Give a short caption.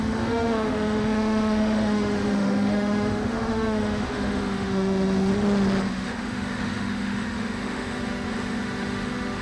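DJI F450 quadcopter's four electric motors and propellers whining steadily, heard from the onboard camera, their pitch wavering with throttle changes.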